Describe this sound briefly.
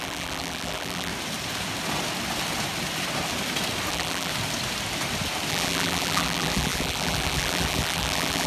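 Hail and rain pelting a concrete driveway and gravel in a windy hailstorm. The hiss grows heavier in steps, with gusts of wind rumbling on the microphone at its loudest.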